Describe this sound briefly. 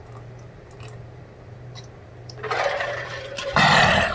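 A man gulping water from a large plastic jug, faint swallows and small clicks of the mouth and throat.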